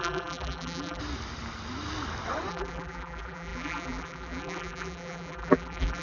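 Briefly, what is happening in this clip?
Electric RC jet boat's brushless inrunner motor driving twin water-jet drives.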